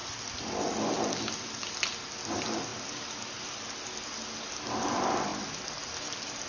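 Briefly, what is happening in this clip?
Chicken curry in coconut milk simmering and crackling in a nonstick wok, the sauce boiling down to thicken.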